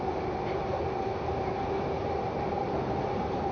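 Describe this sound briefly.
1972 Tube Stock Bakerloo line train heard from inside the carriage, running through the tunnel with a loud steady rumble. Over it, the traction motors' whine rises slowly as the train gathers speed.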